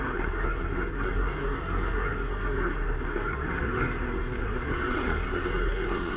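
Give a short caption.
Harley-Davidson 45-cubic-inch flathead V-twin running hard at racing throttle, heard from a camera mounted on the motorcycle.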